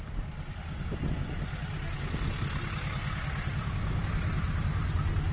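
Low rumble of car and truck engines idling in stopped traffic, growing a little louder toward the end.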